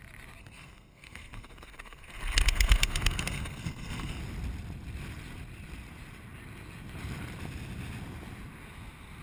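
Wind rushing over the microphone in paraglider flight, with a loud burst of rapid buffeting about two and a half seconds in that settles back to a steady rush.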